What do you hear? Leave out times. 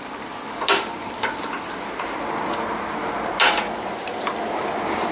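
Sharp metal clicks of the Axminster AT508WL lathe's headstock indexing pin and spindle being worked by hand, with faint rubbing between them. There are a handful of separate clicks.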